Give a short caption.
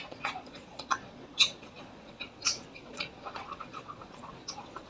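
A person chewing and eating fried fish, chicken and squid with rice by hand: scattered short, wet mouth smacks and clicks.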